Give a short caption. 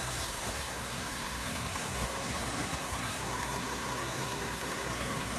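Caterpillar C16 inline-six diesel engine running steadily, with several steady high whining tones over the engine note.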